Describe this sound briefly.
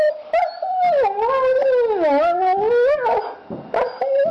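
Kelpie–German Shorthaired Pointer cross dog "talking": a loud, drawn-out howling whine that slides down in pitch and back up, breaks off briefly.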